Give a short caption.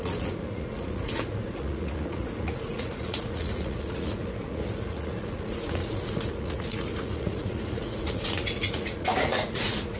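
Backing film being peeled off the double-sided tape inside an aluminium stair nosing: faint, scattered crinkles and small ticks over a steady low hum.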